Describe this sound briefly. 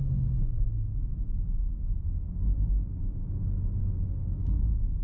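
Mazda CX-30 20S's 2.0-litre four-cylinder petrol engine accelerating under way.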